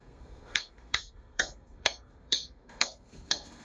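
One person applauding with slow, steady hand claps, about two a second, starting under a second in.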